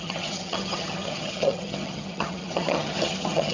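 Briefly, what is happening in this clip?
Cubed potato, carrot and onion sizzling in butter in a stainless steel pot while a wooden spatula stirs them, with scattered knocks as the spatula and vegetable chunks hit the pot.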